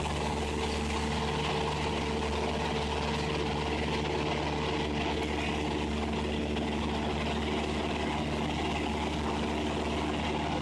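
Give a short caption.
Cessna 172's piston engine and propeller droning steadily in flight, heard from inside the cabin: a loud, even hum of several steady tones over a rushing noise.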